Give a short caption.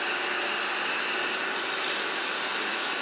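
Power tool with dust extraction running steadily while its bit bores a row of holes in a plywood strip.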